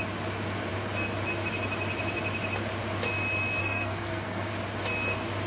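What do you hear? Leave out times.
Tea and coffee vending machine's keypad beeper sounding as its buttons are pressed to adjust settings. Short beeps come in quick runs where values are stepped up or down, with a few longer single beeps between them, all at one high pitch.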